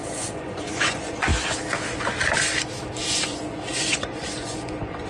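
Scrapbook paper being folded and creased: soft rustling and rubbing as the fold is pressed and smoothed down with a bone folder and fingers, with a few sharp little taps about one and a half to two and a half seconds in and again near the end.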